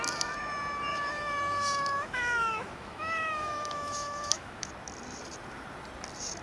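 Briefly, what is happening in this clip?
Domestic cat meowing repeatedly.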